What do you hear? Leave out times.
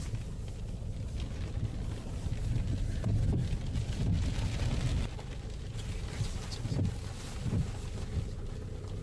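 SsangYong Rexton Sports Khan pickup heard from inside the cab, driving slowly over a stony riverbed with a steady low rumble. A handful of sharp thumps and knocks come as it jolts over the stones.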